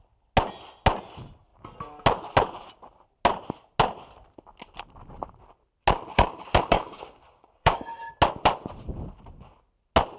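A rapid string of handgun shots, mostly fired in quick pairs with short pauses between strings. Twice, late on, a steel target rings out after being hit.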